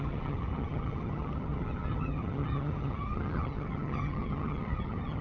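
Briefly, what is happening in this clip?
A flock of gulls calling over and over above the steady low running of a small fishing cutter's engine, with wind and water noise.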